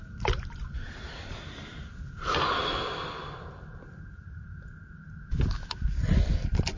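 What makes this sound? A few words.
wind noise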